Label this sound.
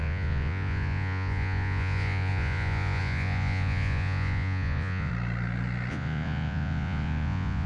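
van engine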